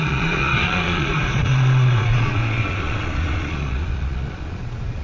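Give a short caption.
Snowmobile engine running under throttle through deep powder, its note wavering.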